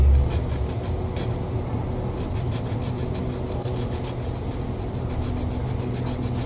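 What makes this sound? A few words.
sanding tool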